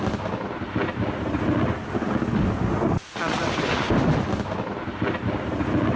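Loud thunderclap rumbling over heavy rain, heard twice: the first cuts off suddenly about two and a half seconds in and the same clap starts again straight after.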